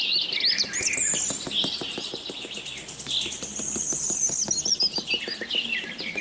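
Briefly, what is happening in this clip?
Several birds chirping and whistling in quick, rising and falling notes.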